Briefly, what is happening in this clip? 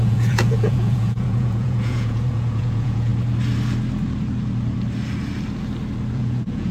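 Ford F-450's 6.7-litre Power Stroke V8 diesel running with a steady low drone.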